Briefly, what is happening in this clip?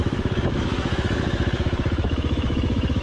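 Dirt bike engines running under throttle as the bikes ride an off-road trail.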